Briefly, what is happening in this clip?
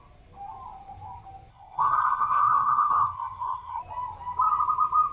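Zebra dove (perkutut) singing.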